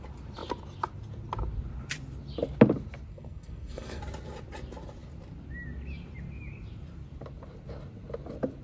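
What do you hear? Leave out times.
Soft clicks and knocks of cut vegetables being packed by hand into a large plastic jar.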